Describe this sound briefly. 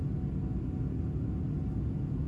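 Cabin noise of a Boeing 787-9 at climb power: the steady low rumble of its Rolls-Royce Trent 1000 engines and the airflow past the fuselage, heard from a seat by the wing. Faint higher tones come and go over it.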